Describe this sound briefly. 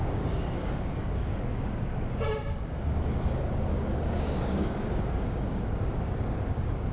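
Steady road traffic noise.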